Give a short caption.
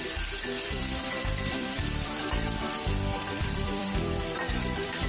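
Chili, garlic and shallot spice paste sizzling steadily as it fries in hot oil in a wok, stirred with a metal spatula that clicks against the pan now and then. This is the paste being sautéed until fragrant and cooked.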